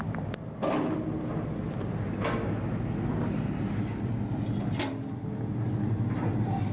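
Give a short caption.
Heavy diesel machinery running steadily with a low drone, with a few sharp metallic clanks over it.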